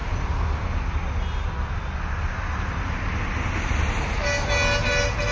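Steady outdoor traffic noise with a low rumble; near the end a vehicle horn sounds three short toots in quick succession.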